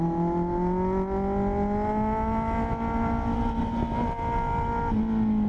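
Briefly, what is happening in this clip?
Kawasaki Z800 inline-four motorcycle engine heard on board at speed.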